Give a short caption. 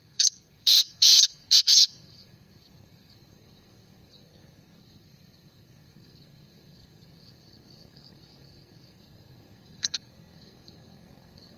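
Black francolin calling.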